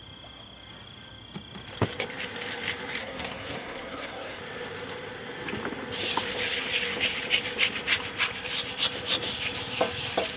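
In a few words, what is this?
spatula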